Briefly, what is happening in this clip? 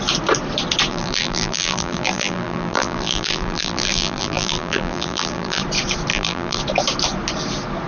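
Trading cards being handled, sorted and slid into clear plastic sleeves.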